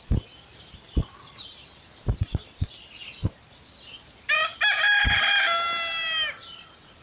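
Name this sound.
rooster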